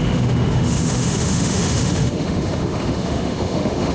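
Electric suburban train at an underground station platform: a low, steady rumble with a thin squealing tone, and a burst of high hiss about a second in that lasts a second and a half. After that the sound drops to a quieter rumble.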